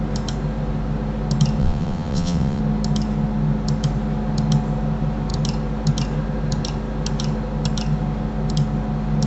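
Computer mouse button clicks, about a dozen of them at irregular intervals. Most come as quick double ticks of press and release, heard over a faint steady low electrical hum.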